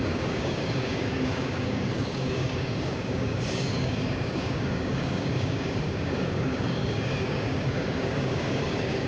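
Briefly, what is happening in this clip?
CSX double-stack container freight train rolling past at close range: a steady rumble of cars and wheels on the rails.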